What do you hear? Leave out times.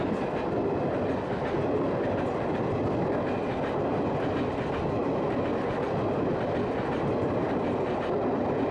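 Express train coaches passing at speed close by: a steady loud rush of wheel and rail noise, with clattering of the wheels over the rail joints.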